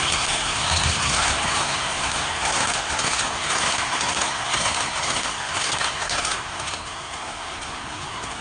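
MTH B&O model passenger train clattering on its toy track as it runs past, wheels rattling in a rapid, irregular stream of clicks. About six and a half seconds in the clatter falls away to a quieter steady rushing as the train moves off.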